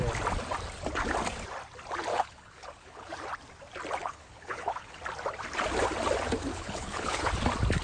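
Shallow river water lapping and sloshing at a rocky shore, with wind rumbling on the microphone. A quieter, duller stretch of water sound fills the middle, and the water is splashed near the end as a toy is dipped in.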